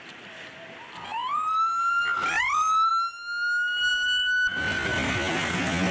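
Ambulance siren sweeping up in pitch twice and holding its high note, then cutting off abruptly; a loud rushing noise follows as the truck passes close on the wet road.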